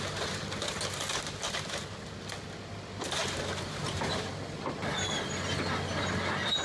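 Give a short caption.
Hitachi Zaxis hydraulic excavator's diesel engine running steadily while its bucket and thumb tear at and crush the wooden framing of a building. Repeated cracking and crashing of splintering timber and falling debris, with short high squeaks now and then.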